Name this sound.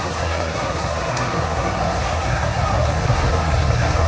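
truck engine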